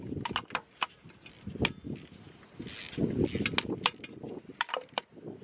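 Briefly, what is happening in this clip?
Hand tools clinking and knocking against metal while a car's starter is being bolted in from underneath: a dozen or so sharp, irregular clinks over a low rumble of handling noise.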